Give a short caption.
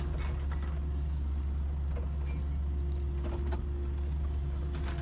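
Excavator's diesel engine running steadily under work, a heavy low drone with a constant hum over it, and scattered short knocks and clatter from the machine at work.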